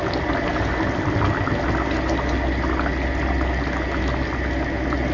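Shrimp and orzo in tomato broth bubbling at a simmer in a cast-iron skillet: a steady hiss of fine popping bubbles as the shrimp cook through.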